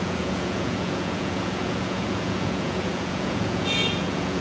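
Steady hiss of background room noise with a low steady hum, like a running fan or air conditioner. A brief high-pitched tone sounds about four seconds in.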